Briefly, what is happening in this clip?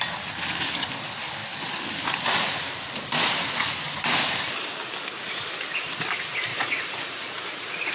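Dry bamboo leaves and stems rustling and crackling as they are pushed through and handled.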